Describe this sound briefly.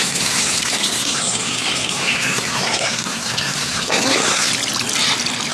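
Swimming-pool water heard with the microphone underwater: a steady trickling, rushing water noise.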